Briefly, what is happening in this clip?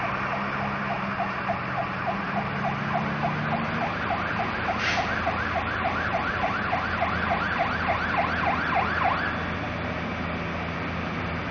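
Emergency vehicle siren sounding a fast, repeating yelp that grows steadily louder as it approaches.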